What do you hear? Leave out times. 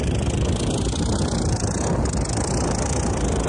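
Small engine of a mini motorized tow (a tracked 'motodog' snow tug fitted with a wheel module) driving past.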